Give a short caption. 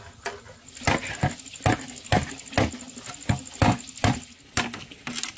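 Machete chopping a green bamboo pole on a wooden block.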